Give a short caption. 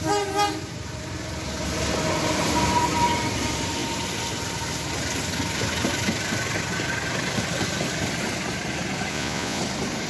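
Diesel-electric locomotive and passenger coaches passing close by on a single track.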